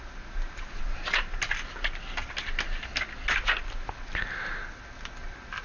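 Typing on a computer keyboard: a quick run of keystrokes entering a short word, clustered between about one and four seconds in, with a few separate mouse clicks before and after.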